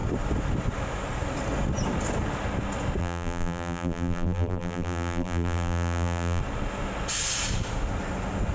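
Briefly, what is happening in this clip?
Rear-loader garbage truck's engine and hydraulic bin lifter running as a large metal bin is tipped and emptied into the hopper, over a steady low rumble.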